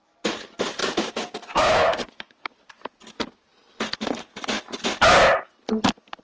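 Springer spaniel barking from inside a wire crate: two very loud barks, about one and a half seconds in and again about five seconds in, with runs of quick sharp sounds between and around them.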